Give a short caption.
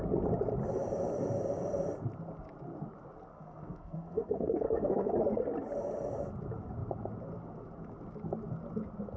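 Underwater recording of a scuba diver breathing through a regulator.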